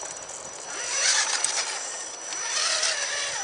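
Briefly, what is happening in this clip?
Electric drive motor and gears of an Axial SCX10 RC crawler whining, the pitch rising and falling as it is throttled up and down over tree roots.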